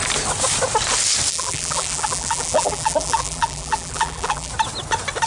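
Silkie hens clucking, with a run of short, evenly spaced clucks at about four a second from about halfway through.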